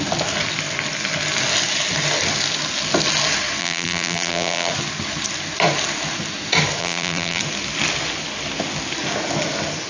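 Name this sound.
frying pot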